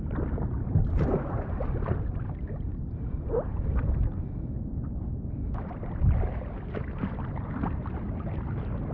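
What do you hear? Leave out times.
Sea water sloshing and splashing close by, in short irregular splashes over a constant low rumble.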